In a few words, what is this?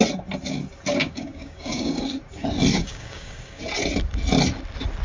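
scraping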